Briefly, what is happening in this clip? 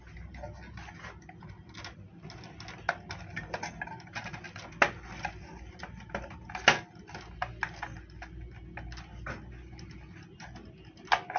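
Irregular clicks, ticks and small plastic snaps of hands unplugging and pulling out the fan motor's small black run capacitor and its wire connectors.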